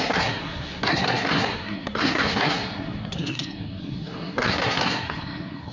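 Short bursts of rapid mechanical clatter, each about half a second long, repeating six times over a steady low hum.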